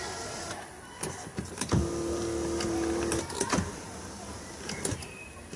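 Clicks and knocks inside a car, the loudest about two seconds in. It is followed by a small electric motor humming steadily for about a second and a half.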